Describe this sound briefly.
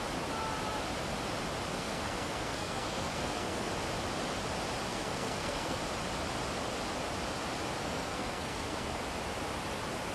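Whitewater rapids rushing loudly and steadily, an even unbroken noise of churning river water.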